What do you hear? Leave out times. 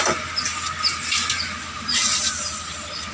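A few sharp knocks.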